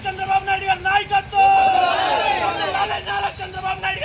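A group of men shouting slogans in unison, the same short phrase repeated over and over with raised, strained voices.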